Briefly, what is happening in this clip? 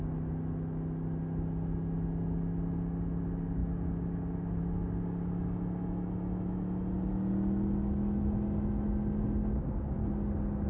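Yamaha MT-10's crossplane inline-four on its stock exhaust, pulling at motorway speed.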